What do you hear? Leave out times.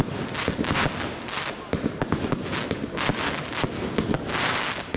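Professional aerial fireworks display.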